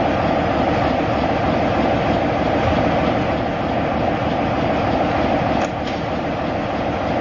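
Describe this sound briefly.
Heavy diesel locomotives idling with a steady engine drone.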